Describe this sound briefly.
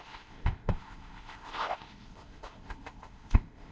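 A rice-filled fabric eye pillow being handled and pressed into its jersey cover: a few brief cloth rustles and two soft thuds as it is set down and patted on the table, over a steady low hum.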